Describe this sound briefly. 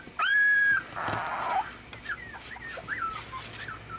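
Young puppies whimpering and yelping in rapid strings of short, high-pitched cries.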